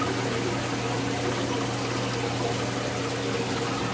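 Aquarium water circulating with a steady running, trickling rush, over a steady low hum.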